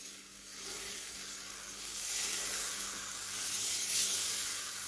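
Canjeero (Somali flatbread) batter sizzling as it is poured in a spiral onto a hot non-stick pan; the sizzle builds about a second in as more batter hits the pan.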